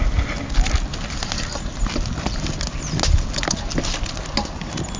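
Fried fish pieces being laid one by one into a large aluminium kadai of simmering curry gravy: irregular small clicks, taps and soft splashes, one sharper click about three seconds in, over a low rumble.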